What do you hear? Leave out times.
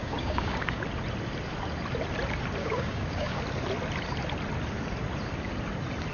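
River water running and sloshing steadily, with small splashes and knocks as hands work a cast net through the shallow water.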